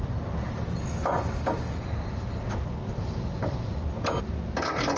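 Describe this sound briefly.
Steel suspension bracket and bolt being handled against a truck frame: a few light metallic clicks as the bracket is positioned and a flat hex head bolt is started by hand.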